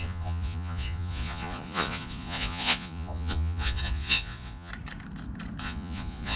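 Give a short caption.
Breaker bar and socket on a car wheel's lug nuts: scattered metallic clicks and clinks as the socket is fitted and the nuts are broken loose, with a few louder sharp snaps among them.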